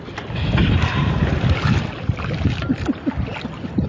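Wind buffeting the microphone and sea water splashing around a small wooden outrigger boat (banca) on choppy open water, louder from about a second in, with irregular low knocks.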